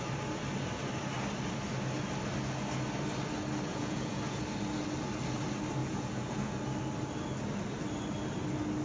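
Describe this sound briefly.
Heavy harvesting machinery running steadily: a constant engine drone with a dense mechanical rush and a few unchanging hum tones.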